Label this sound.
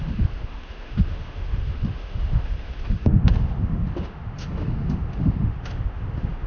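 wind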